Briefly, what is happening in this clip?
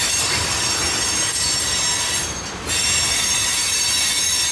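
Freight train of railroad tank cars rolling past close by: a steady low rumble from the wheels on the rails, with high-pitched wheel squeal that comes and goes in long stretches.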